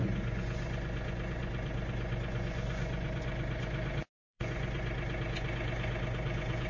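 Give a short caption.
John Deere 3046R compact tractor's diesel engine being started from inside the cab.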